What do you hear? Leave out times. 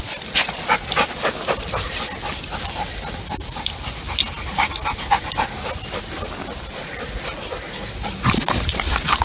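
Dogs panting.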